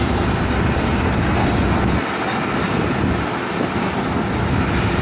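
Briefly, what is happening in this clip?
Diesel engines of long-reach excavators, a Zoomlion ZE360E and a CAT, running steadily at a work site, a dense continuous drone.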